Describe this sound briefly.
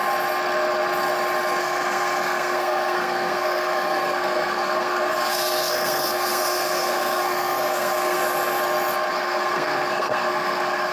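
Wood lathe running at a steady speed, its motor giving a constant hum with several steady tones.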